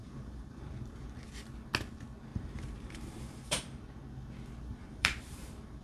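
Diamond painting drill pen tapping small resin drills onto the canvas and tray: three sharp clicks, the first about one and a half seconds in and then roughly every one and a half seconds, with a few fainter taps, over a steady low hum.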